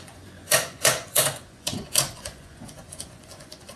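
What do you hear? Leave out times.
Precision screwdriver working the screws of a laptop CPU heatsink loose: irregular small metallic clicks and ticks.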